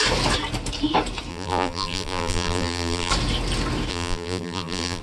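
Water splashing and sloshing in an inflatable paddling pool as children move about in it, with the sharpest splash just after the start and softer, scattered splashes after that.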